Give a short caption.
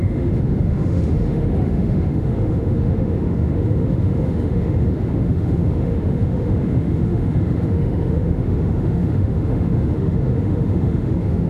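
Steady airliner cabin noise heard from a window seat on approach to land: the low rumble of the jet engines and airflow, with a faint steady hum on top.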